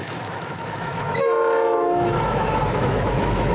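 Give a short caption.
Diesel locomotives running light past, a G class among them.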